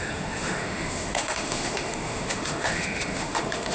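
Utility knife cutting into a thin plastic drink bottle: irregular sharp clicks and cracks of the plastic, starting about a second in.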